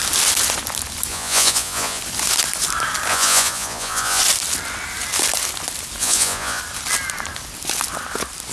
Soundscapes > Nature
A recording of me walking over twigs, leaves and branches outdoors.